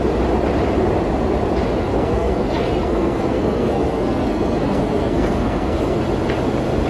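A New York City subway train rumbling steadily in an underground station as it pulls away down the tunnel, with a couple of faint brief squeals.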